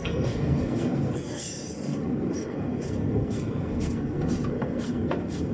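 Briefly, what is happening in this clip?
Steady low rumbling noise of the workshop.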